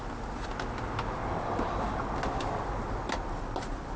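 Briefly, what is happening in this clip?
Hands handling a battery-tender charging lead among the plastic panels and cables around a motorcycle's steering head: rustling, with several sharp plastic clicks.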